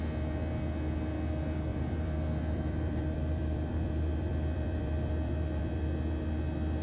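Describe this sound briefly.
Boeing 737-800's CFM56-7B turbofan engine heard from inside the cabin beside it during the climb after takeoff: a steady deep drone with several constant whining tones above it, unchanging throughout.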